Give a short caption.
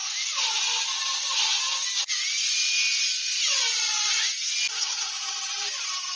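Electric angle grinder with a sanding disc running at high speed against a wooden handrail. Its high whine dips and rises in pitch as the disc is pressed into the wood, and it breaks off sharply a few times.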